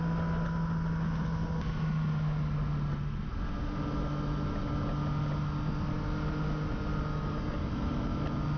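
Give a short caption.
A vehicle engine running steadily and loudly.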